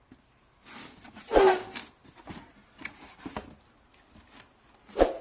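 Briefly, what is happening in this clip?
Shoe tissue paper crinkling and a cardboard shoebox being handled, with a few sharp knocks.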